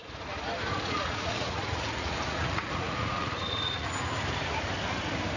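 Roadside traffic noise: a steady rumble of passing motor vehicles, including three-wheeler auto-rickshaws and motorcycles, under the chatter of a crowd. A short horn toot sounds right at the start.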